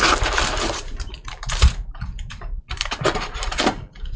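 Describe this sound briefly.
Foil card packs from a 2019-20 Panini Mosaic Fast Break basketball box crinkling and tearing open in several bouts, amid sharp clicks and taps of the cardboard box and cards being handled.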